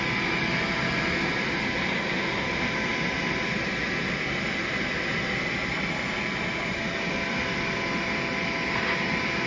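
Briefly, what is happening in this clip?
Loud, steady buzzing drone of a mass of honeybees in and around an opened wall cavity, with a brief knock or two as the wall is worked.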